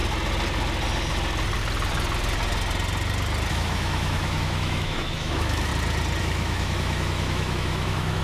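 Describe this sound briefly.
Older John Deere tractor's diesel engine running steadily as the tractor drives, heard close up from inside the cab.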